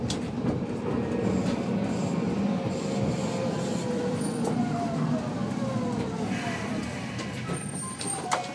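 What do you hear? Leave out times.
Inside a Kumamoto City Tram 8800-series car: the tram's running noise, a steady rumble.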